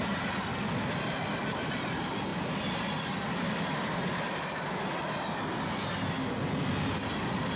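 Union Pacific manifest freight train rolling past, a loud steady rumble and rattle of cars and wheels on the rails, with faint high wheel tones over it.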